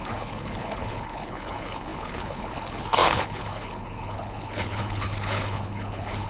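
Plastic packaging bag rustling and crinkling as it is handled and a mesh carp sling is pulled out of it, with one sharper crinkle about three seconds in and lighter ones later. A faint steady low hum sits underneath.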